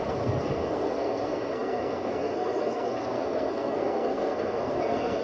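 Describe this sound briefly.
Narrow-gauge steam train heard at a distance, hauled by a double Fairlie steam locomotive: a steady rumble of the engine and carriages running along the line.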